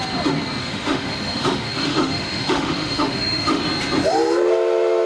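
Steam locomotive running with steam hissing and clattering, then its whistle blows one blast of several tones at once, about a second long, followed by a short toot near the end.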